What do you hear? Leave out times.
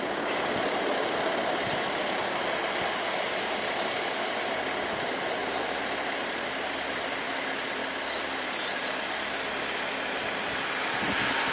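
Jet engines of a Boeing 767-200F freighter running at taxi power, a steady rush with a faint whine.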